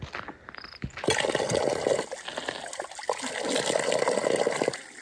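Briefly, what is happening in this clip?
Water pouring from a lever-handled drinking-water hydrant spout onto wet gravel and a puddle.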